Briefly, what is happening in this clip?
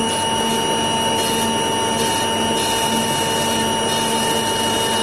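Wire EDM machine spark-cutting a flute in a carbide end-mill blank: a steady electrical whine made of several fixed tones over a hiss, with a fainter hum that comes and goes.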